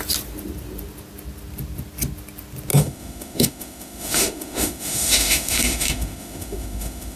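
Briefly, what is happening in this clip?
Small metallic clicks and light scraping of steel watchmaker's tweezers handling a cannon pinion on a watch movement.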